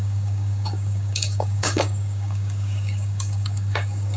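Steady low electrical hum from the powered amplifier board under test, with a few small clicks and taps of handling, the sharpest a little under two seconds in.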